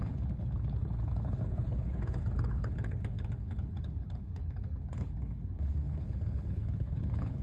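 Motorcycle engines running, a loud steady low rumble.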